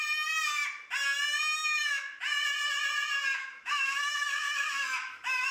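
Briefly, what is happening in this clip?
Cane Creek P-61 Predator/Cow Elk mouth call blown as a predator call through a cupped hand.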